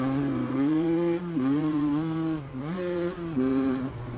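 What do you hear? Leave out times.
Small two-stroke KTM dirt bike engine, heard from on the bike while riding a dirt track. The revs climb and fall again and again, with sudden drops as the throttle is shut or a gear is changed.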